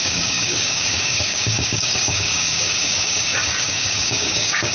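Sliced shallots and ginger frying gently in hot oil: a soft, steady sizzle with faint scattered crackles, a few sharper pops near the end.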